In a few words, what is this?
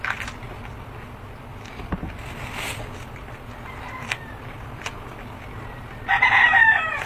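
rooster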